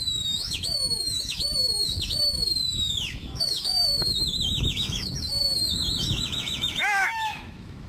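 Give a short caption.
A pigeon flyer whistling shrilly at a flying flock.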